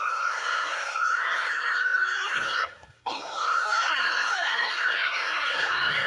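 A large pig squealing loudly in two long, unbroken screams, the first breaking off about two and a half seconds in and the second following at once: distress squeals of a pig being held down and restrained.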